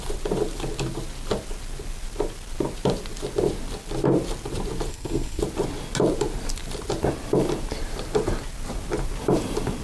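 Small irregular clicks, taps and scratches from hands fitting and turning the stock screw on a Henry H001 .22 lever-action rifle, with four sharper clicks spread through it.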